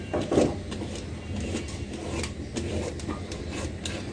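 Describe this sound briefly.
Bottle gourd being peeled by hand: a blade scraping strips of the tough green skin off in repeated, irregular rasping strokes, a few of them louder.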